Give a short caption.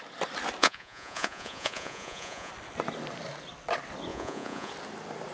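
Skateboard wheels rolling on concrete, with several sharp clacks of the board hitting the ground.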